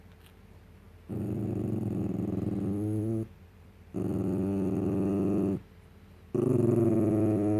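Small white long-haired dog giving three long, low grumbling growls, the last the longest, its pitch wavering at the end of each: a grumpy protest from a dog wanting a cookie.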